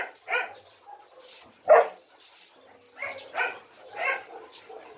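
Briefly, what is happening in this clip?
Kennel dogs barking.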